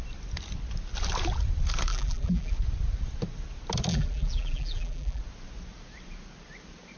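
Low rumble with a few knocks and scrapes aboard a fishing kayak, about one and a half, two and four seconds in, with faint high chirps; it goes quieter after about five seconds.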